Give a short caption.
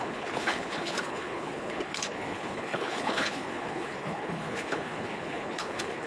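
Open wood fire crackling, a few sharp pops over a steady rushing background.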